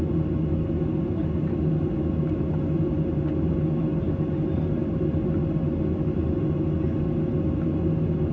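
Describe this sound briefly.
Steady cabin drone of a Boeing 737-800 in flight, heard from a window seat over the wing: the low noise of its CFM56-7B turbofans and the airflow, with a steady hum tone running through it.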